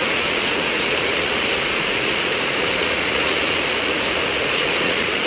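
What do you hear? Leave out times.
Skyartec Wasp V3 RC helicopter in flight: a steady whoosh of the rotor blades with a faint high motor whine that rises and falls a little as the throttle changes.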